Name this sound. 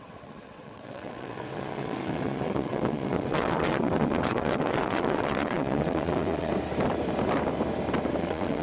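scooter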